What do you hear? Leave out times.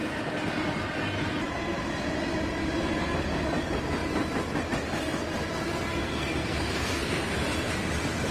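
Freight train of tank cars and covered hoppers rolling past close by. The wheels squeal in several steady high tones over the rumble and clatter of the cars, and a mid-train diesel locomotive goes by.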